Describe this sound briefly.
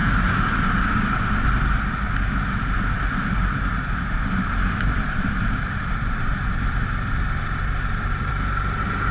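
Honda Africa Twin XRV750's V-twin engine running steadily as the motorcycle climbs, under a steady rush of wind and road noise.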